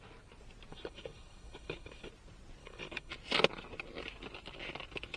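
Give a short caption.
A dash cam's retail packaging being opened and handled: rustling and scraping of the box and wrapping, broken by scattered sharp clicks and taps.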